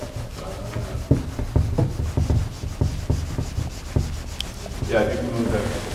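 Marker writing on a whiteboard: a faint series of short rubbing strokes at irregular intervals.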